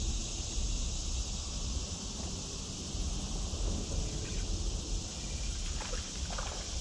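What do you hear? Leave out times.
Steady high-pitched drone of insects in the trees, over a low rumble.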